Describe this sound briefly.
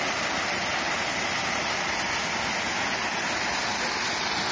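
Steady rush of a mountain waterfall pouring down a rock face into a pool, heard close up.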